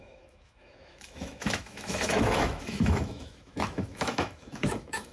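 Fire debris scraping and crunching underfoot, loudest about halfway through, followed by a few sharp knocks and cracks of rubble being stepped on or kicked.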